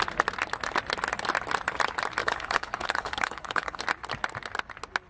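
Crowd applause: many hands clapping, fading steadily and nearly gone by the end.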